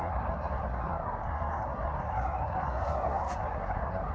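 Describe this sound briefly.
Wind buffeting a phone microphone in an open field: a steady rushing noise over an uneven low rumble, with a couple of faint ticks.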